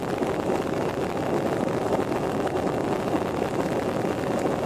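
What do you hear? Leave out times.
Jet airliner's engines at takeoff and climb power heard from inside the passenger cabin: a steady, even noise with a faint steady hum in it.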